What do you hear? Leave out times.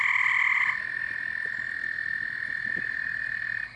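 Gray treefrogs calling.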